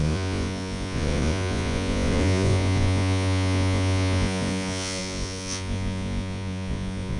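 Dump truck's diesel engine revved from idle up to about 2,000 rpm, held there briefly, then let back down to a lower speed.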